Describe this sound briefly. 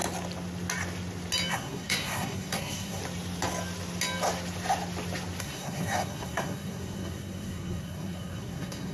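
A spoon stirring and scraping a masala gravy sizzling in a pan.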